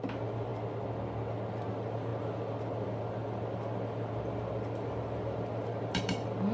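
Steady bubbling hiss of a pot of mung beans simmering in coconut milk, with a few sharp clinks of a utensil against the pot about five and a half seconds in.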